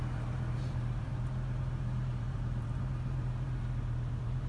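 BMW M5's 5-litre V10 idling steadily in neutral, heard from inside the cabin as an even low hum.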